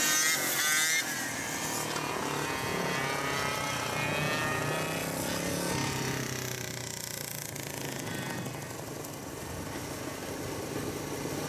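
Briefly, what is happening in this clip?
GoPed gas scooters and small motorbikes racing.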